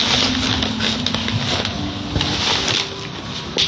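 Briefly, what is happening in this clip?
Tunnel car wash heard through the viewing windows.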